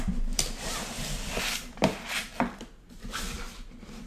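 Cardboard toy-train box being slid out of its printed cardboard sleeve, a rubbing scrape for about two seconds, followed by a couple of light knocks as the box is handled and its lid lifted.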